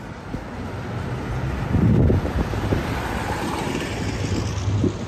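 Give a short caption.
Wind buffeting the microphone over steady street traffic.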